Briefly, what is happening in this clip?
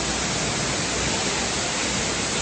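A waterfall plunging onto rocks, making a steady, loud rush of falling water.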